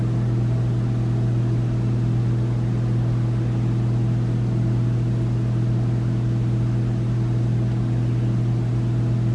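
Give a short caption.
A steady low hum that holds one pitch and level throughout.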